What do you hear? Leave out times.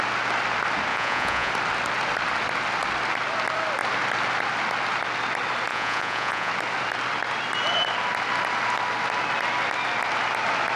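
Large audience applauding, a steady wash of clapping.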